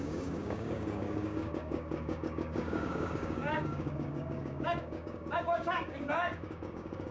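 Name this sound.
blowtorch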